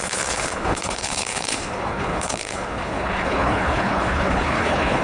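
Welding arc crackling in short tack-weld bursts on thin sheet-metal patch panels, three bursts over the first three seconds, then only a steady low hum.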